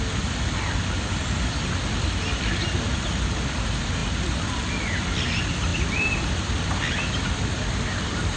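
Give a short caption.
Many short bird chirps and whistles from several birds, scattered irregularly over a steady background hiss.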